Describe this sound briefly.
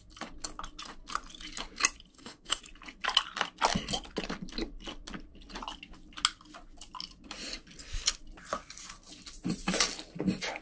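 Boiled octopus being chewed close to a microphone: a continuous run of sharp mouth clicks and smacks.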